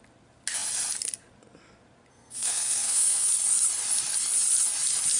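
Jerome Alexander airbrush foundation aerosol can spraying: a short hiss of under a second, then a long steady hiss of about three seconds.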